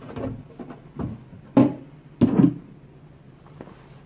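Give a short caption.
Hands handling a cardboard gift box and a cotton dust bag: scattered soft knocks and rustles.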